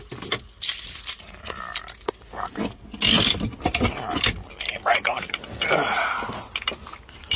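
Keys jangling and clicking at a car's ignition, amid a run of short handling knocks and rattles, with a louder rustling burst about three seconds in.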